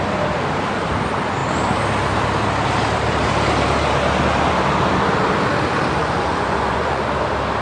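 Distant city road traffic: a steady rushing noise that swells a little around the middle.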